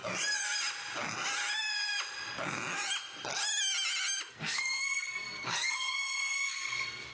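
A sleepy, grumpy mini pig screaming over and over: a string of loud, high-pitched squeals about a second long each, with short breaks between them.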